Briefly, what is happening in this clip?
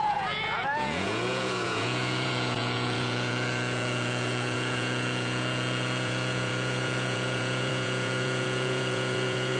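Portable fire pump engine revved up sharply from low speed and held at high, steady revs, pumping water out through the attack hoses.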